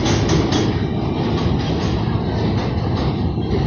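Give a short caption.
New York City subway train on elevated track pulling away.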